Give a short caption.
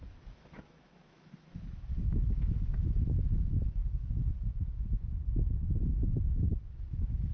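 Wind buffeting the microphone: a low, gusty rumble that drops away and returns abruptly, with a few faint knocks.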